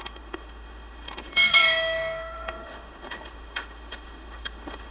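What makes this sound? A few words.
metal dish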